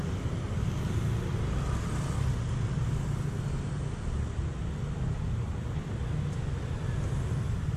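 Street traffic: cars and motor scooters running on a busy city street, a steady low rumble.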